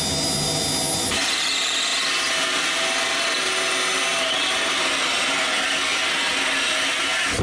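Cordless drill driving a hole saw through a wooden cabinet side panel: the motor whine holds steady, the cut turns rougher and noisier about a second in, and the drill stops near the end as the hole is finished.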